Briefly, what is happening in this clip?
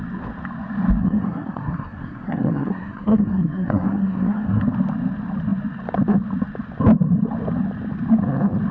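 Underwater sound picked up by a submerged camera: a steady low rumble with irregular clicks and crackles as water moves against it.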